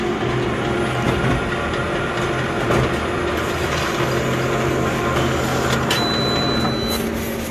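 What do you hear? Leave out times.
Office colour multifunction copier making an enlarged copy: a steady mechanical hum with several held tones and faint, intermittent high tones.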